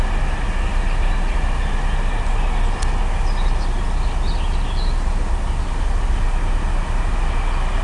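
Steady low rumble and hiss of outdoor background noise, with a few faint bird chirps about three and a half to four and a half seconds in.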